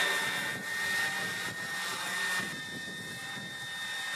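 Electric scale RC helicopter, a 1:10 UH-1Y on a Raptor 50 frame, flying: a steady high whine from its motor and drive over an even rush of rotor and air noise. The sound changes abruptly about two and a half seconds in, the whine growing weaker.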